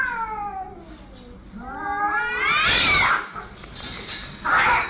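Cats caterwauling. One long drawn-out yowl falls slowly in pitch over about two seconds, then a second, louder yowl rises. Short harsh noisy bursts follow near the end.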